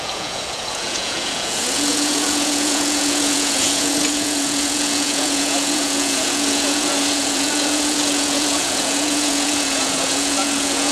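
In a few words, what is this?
RC vehicle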